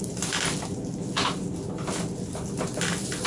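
Plastic body and parts of a Dyson DC18 upright vacuum being handled: a handful of separate light clicks and knocks, over a faint steady low hum.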